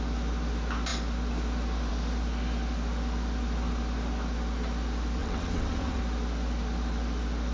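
Steady hum of a room air conditioner running, with one brief click about a second in.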